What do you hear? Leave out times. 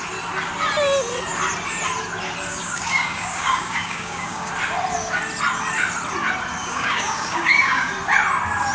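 Beagle puppies yipping and whining: many short high-pitched cries that rise and fall, overlapping throughout.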